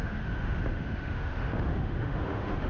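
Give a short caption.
Motorcycle engine running steadily while riding, under heavy wind rumble on the microphone that swells briefly a few times.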